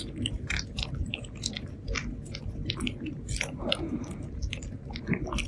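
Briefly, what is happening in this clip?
Two ragdoll cats licking a paste treat from a squeeze pouch held in a hand: a quick, continuous run of wet licking clicks.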